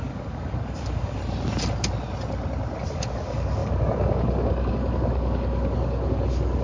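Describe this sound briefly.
Frick steam traction engine and machinery running.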